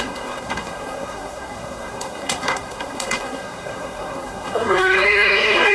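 Siamese kitten giving one long meow, about four and a half seconds in, that dips in pitch at the start and then holds steady. A few sharp clicks come a couple of seconds before it, over a faint steady hum.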